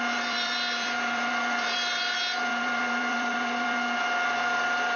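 Jointer running with a steady hum while a bird's eye maple board is edge-jointed. The knives' cutting hiss swells twice, about half a second in and again around two seconds.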